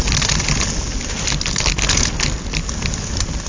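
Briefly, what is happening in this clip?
Mountain bike riding along a dry dirt single-track trail: steady tyre noise on the loose surface and wind rumble on the handlebar-mounted microphone, with frequent clicks and rattles as the bike jolts over bumps.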